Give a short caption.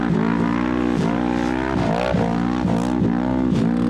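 Off-road buggy and UTV engines revving hard on a dirt track, the pitch climbing and falling again and again as the throttle is opened and lifted.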